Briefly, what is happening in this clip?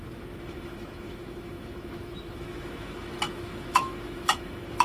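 A steady machine hum runs throughout.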